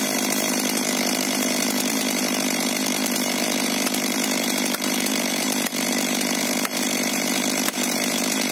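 STIHL MS 500i fuel-injected two-stroke chainsaw idling steadily after the cut. From about five seconds in, an axe drives a felling wedge into the back cut with sharp strikes about once a second.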